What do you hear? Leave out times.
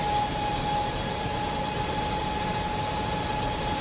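Robotic car-body paint booth: a steady hiss of spray and rushing air.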